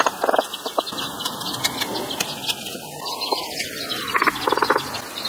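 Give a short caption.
Steel brick trowel scraping and knocking against wet mortar and clay bricks in short bursts.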